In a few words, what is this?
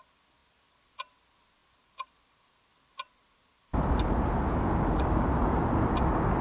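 clock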